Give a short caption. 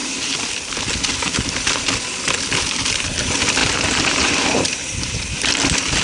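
Mountain bike rolling fast over dry fallen leaves on a dirt trail: steady crunching and crackling of the tyres through the leaf litter, with frequent clicks and knocks as the bike rattles over bumps.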